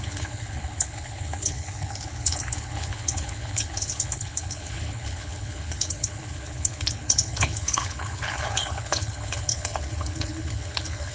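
Sesame-coated glutinous rice balls deep-frying in hot oil in a steel pot: quiet, irregular crackling and bubbling.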